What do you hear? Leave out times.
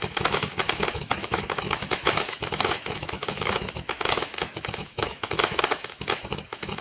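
Large 660-shot Roman candle firing: a dense, rapid run of pops from the shots and their bursts. It goes on without a break.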